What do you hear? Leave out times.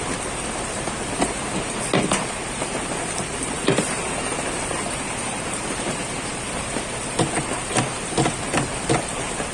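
Piano-key buttons of an old National 2-in-1 cassette player being pressed.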